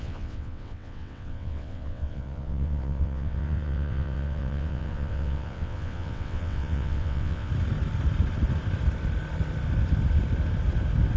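Outboard motor running steadily, pushing a small boat across open water, with wind rumbling on the microphone.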